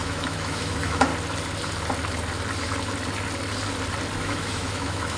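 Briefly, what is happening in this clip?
Chicken feet, gizzards and livers simmering in sauce in a pan, with a steady bubbling sizzle while a spatula stirs them.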